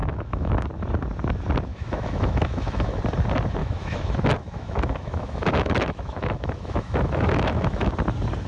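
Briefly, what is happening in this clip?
Freight train with diesel locomotives crossing a steel trestle: a loud, steady low rumble with dense irregular clatter, mixed with wind buffeting the microphone.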